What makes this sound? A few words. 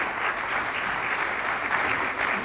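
audience applause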